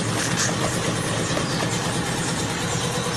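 A steady low hum like an idling engine, with faint scattered clicks of a goat chewing Oreo cookies in a metal basin.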